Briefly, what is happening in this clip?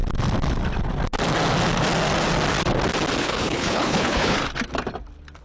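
A car crash heard from inside the car. Road and engine noise.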